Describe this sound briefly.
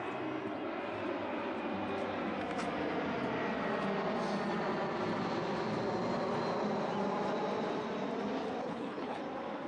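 Jet aircraft passing low overhead.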